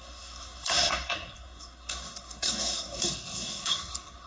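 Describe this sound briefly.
Metal spoon knocking and clinking against pot and pan as boiled chicken pieces are scooped and dropped into a frying pan: scattered sharp knocks.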